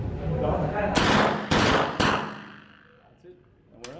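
HK MP5 9mm submachine gun firing on three-round burst: three loud reports about half a second apart, starting about a second in, with echo off the range walls. The firing stops short in a malfunction, which the shooter puts down to a bad, worn magazine.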